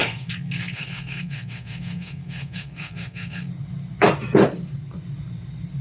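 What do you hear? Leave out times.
A sheet of paper is rubbed and peeled off a spray-painted canvas, with a knock.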